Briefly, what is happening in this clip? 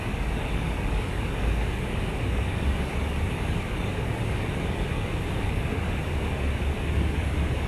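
Water falling steadily from a large concrete sculpture fountain and splashing into its pool, a continuous rushing wash with a low rumble underneath.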